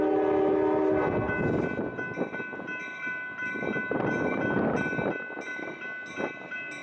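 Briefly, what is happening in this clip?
Railroad grade-crossing bell ringing in a steady rapid rhythm as the crossing activates.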